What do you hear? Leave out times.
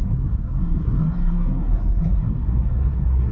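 Jeep Avenger's 1.2-litre turbo petrol engine and road noise during a drive: a steady low rumble throughout.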